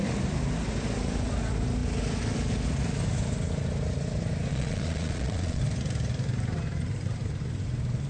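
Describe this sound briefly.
A small motorcycle's engine passes close by.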